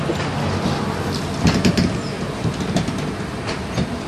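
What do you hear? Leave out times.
UTDC CLRV streetcar running along its track, heard from on board.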